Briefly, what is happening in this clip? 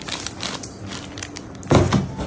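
Cardboard box and moulded pulp packaging being handled: irregular knocks and thuds with rustling of plastic wrap and paper.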